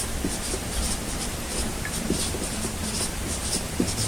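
Marker pen writing on a whiteboard: faint, short, irregular strokes.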